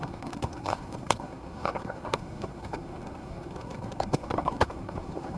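Scattered light clicks and taps from hand work on a foam board RC plane wing, as a small plastic hobby servo and a craft tool are handled against the board. There is a short quick run of clicks a little after the middle.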